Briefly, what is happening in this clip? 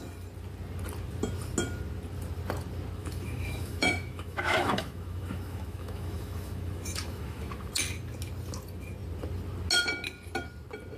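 Metal fork and knife clinking and scraping against a glass plate in scattered sharp clicks, over a steady low hum.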